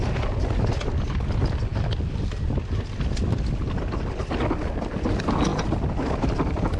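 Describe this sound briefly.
Mountain bike descending a dirt trail at speed: wind buffets the microphone over a steady rumble of tyres on dirt, with frequent sharp clicks and rattles from the bike and loose stones.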